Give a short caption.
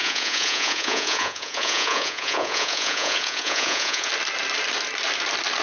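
Plastic bag of ice cubes crinkling and rustling as cubes are pulled out by hand, with irregular sharp cracks and clicks of the ice.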